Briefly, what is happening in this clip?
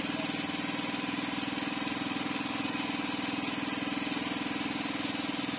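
A small engine aboard a fishing boat running steadily, its even hum unchanged throughout.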